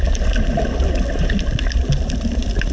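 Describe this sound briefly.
Underwater sound picked up by an action camera while snorkelling.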